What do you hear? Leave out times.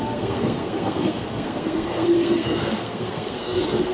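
A JR East E233-1000 series electric train pulling out of the station and rolling past close by, with wheel and rail noise from its cars.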